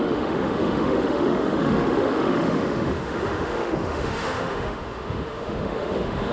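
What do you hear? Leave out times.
Waves washing in and out around the legs, with wind buffeting the microphone.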